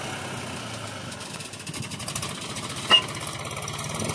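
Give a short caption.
Mahindra 265 DI tractor's three-cylinder diesel engine working under load as it hauls a fully loaded soil trolley.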